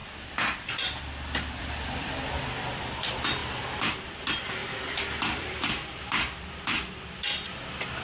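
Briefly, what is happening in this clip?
Heavy butcher's cleaver chopping goat meat on a wooden log chopping block.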